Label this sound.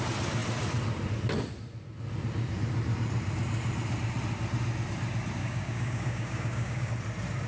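car engine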